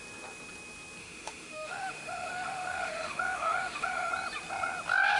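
Ravens calling: a rapid run of short, arched croaks that starts about two seconds in and is loudest near the end.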